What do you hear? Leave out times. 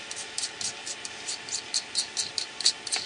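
Light clicks and ticks of small aluminium RC car damper parts being handled and fitted together by hand.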